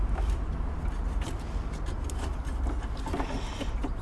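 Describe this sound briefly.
Clicks and knocks of a diesel fuel filter and its plastic bracket being handled and moved.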